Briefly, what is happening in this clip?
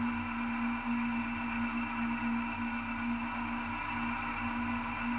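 A John Deere 70's two-cylinder engine running under load while the PTO-driven Mott 88 flail mower spins and chops tall grass: a steady mechanical drone with a constant whine.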